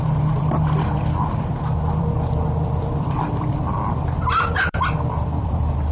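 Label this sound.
dog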